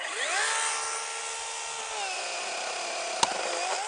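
DEWALT 20V 8-inch cordless pruning chainsaw running as it cuts through a branch. The motor whines up to speed, drops in pitch about two seconds in as the chain bites into the wood, then rises again just before it stops. A single sharp crack comes about three and a half seconds in.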